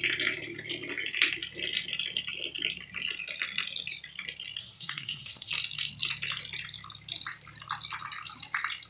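Rain falling, heard as dense, irregular drips and splatters, with a faint low hum underneath for most of it.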